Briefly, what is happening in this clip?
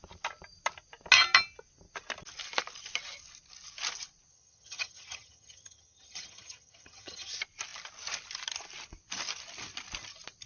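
A long run of irregular clinks, taps and knocks, as of things being handled.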